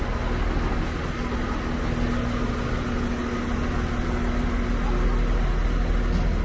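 Irish Rail 22000 Class diesel railcar standing at the platform with its engines idling: a steady low rumble with a held hum.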